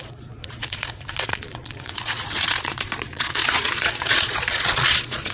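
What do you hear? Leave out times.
Clear plastic bags of diamond-painting drills crinkling and rustling as they are handled and sorted.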